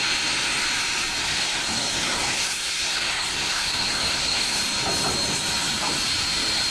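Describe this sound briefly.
Steam locomotive chuffing in a pulsing rhythm.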